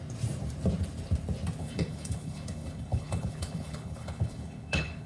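Spatula stirring a lumpy wet cookie batter in a stainless steel bowl: soft, irregular taps and knocks of the spatula against the metal, a few a second, with one slightly louder knock near the end.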